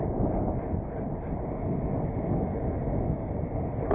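Steady wind and road rumble on a GoPro in a waterproof case mounted on a BMX bike rolling along asphalt, with one sharp click about four seconds in.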